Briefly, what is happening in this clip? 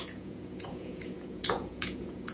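Metal fork tapping and clinking against a ceramic bowl while mashing raspberries and blackberries, a run of irregular sharp taps over a low steady hum.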